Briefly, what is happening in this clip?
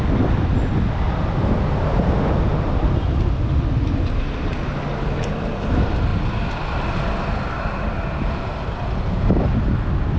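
Wind buffeting the microphone of a camera on a moving bicycle, a steady low rumble, with faint street traffic behind it.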